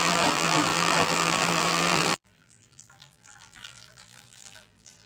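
Miyako countertop blender running steadily as it blends pandan leaves with water, cutting off suddenly about two seconds in. Then comes the faint trickle of the green pandan liquid being poured through a strainer into an aluminium pot.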